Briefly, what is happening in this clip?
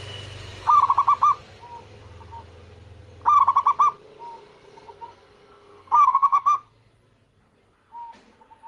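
Zebra dove (perkutut) cooing.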